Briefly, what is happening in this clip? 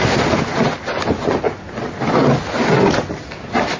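Clothes being pulled out of a torn plastic-wrapped parcel: irregular rustling of fabric and packaging.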